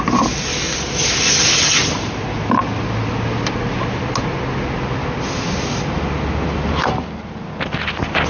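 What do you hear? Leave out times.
Hard plastic clicking and knocking from an old thermostat housing and its hose and sensor connectors as they are handled and worked loose: about seven sharp clicks at uneven intervals, with a brief rustle between the first few.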